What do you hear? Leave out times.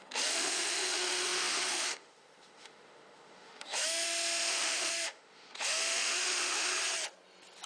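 Cordless drill spinning a bit in a hole in the plastic dash console of a zero-turn mower, enlarging the hole to fit a 12 V power socket. It runs in long stretches with its whine sagging and recovering under load.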